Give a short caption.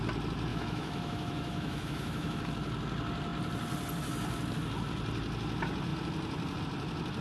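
JCB 3DX backhoe loader's diesel engine running steadily while the backhoe arm digs and swings.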